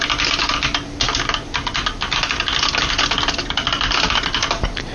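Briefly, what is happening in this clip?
Typing on a computer keyboard.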